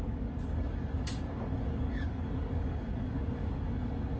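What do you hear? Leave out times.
Steady running noise heard inside the cab of a Bombardier Traxx BR186 electric locomotive hauling a freight train at line speed: a constant low rumble and hum, with a few short sharp clicks or squeaks here and there.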